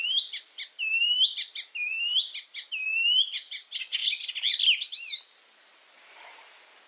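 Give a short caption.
Icterine warbler singing: fast, varied phrases of quickly repeated high notes and chattering trills.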